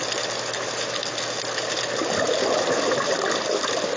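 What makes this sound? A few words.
scuba bubbles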